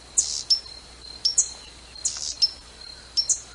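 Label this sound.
hummingbird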